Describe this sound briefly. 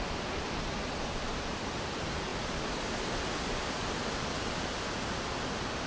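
Summer wind blowing through forest trees.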